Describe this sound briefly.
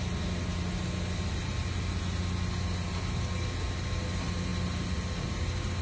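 Steady low hum of running machinery with a thin constant high whine, broken by a few sharp metallic knocks from work on the pump housing.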